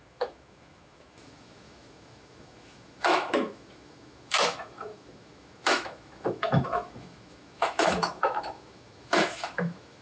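Bessey pipe clamps on steel pipe clicking and clanking as they are set and tightened against the tabletop panel, metal on metal: a string of sharp separate clicks, one faint near the start and a run of louder ones from about three seconds in.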